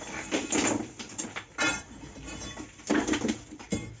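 Iron crowbar striking and prying at a dry-stone wall, stones knocking against each other as the wall is broken down: about four heavy knocks roughly a second apart, with rattling between them.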